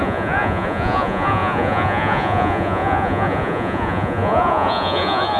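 Many spectators' voices talking and calling out over one another in a steady din. A louder voice close by rises out of it near the end.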